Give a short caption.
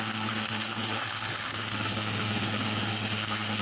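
Motorcycle riding at steady motorway speed in a heavy rainstorm: a steady engine note under loud wind and rain noise on the action camera's microphone, with the pitch shifting slightly a few times.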